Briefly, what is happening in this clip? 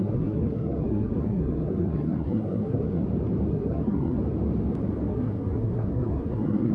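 Jet airliner cabin noise heard from a window seat in flight: the steady, low rumble of the engines and the air rushing past the fuselage.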